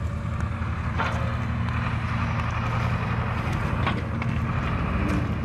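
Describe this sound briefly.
A vehicle engine running steadily, a low, even rumble.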